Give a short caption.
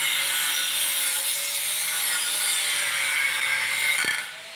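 Handheld electric angle grinder cutting into stainless steel railing pipe: a harsh, continuous metal-grinding screech over the motor's whine. The whine sags in pitch as the disc bites and climbs back as it eases off.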